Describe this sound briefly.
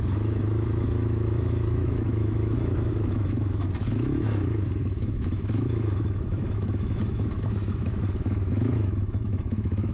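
Four-stroke pit bike engine running at a fairly steady pitch as the bike is ridden over a rough dirt trail, with knocks and rattles from the bike over bumps now and then.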